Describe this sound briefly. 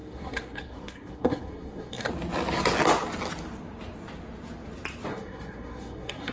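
Takeout food boxes and packaging being handled and set out: low rustling with scattered clicks and knocks.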